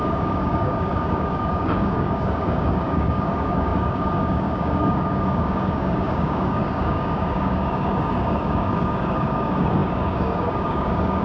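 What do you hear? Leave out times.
Suburban electric metro train running at speed, heard from inside the carriage.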